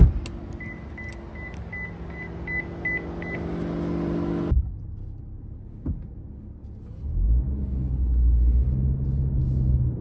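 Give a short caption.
Inside a 2025 Toyota Camry LE hybrid.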